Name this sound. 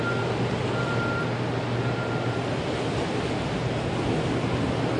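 backup alarm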